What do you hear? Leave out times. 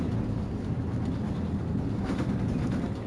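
Mercedes-Benz Citaro C2 city bus engine idling steadily with a low hum while the bus stands at a stop.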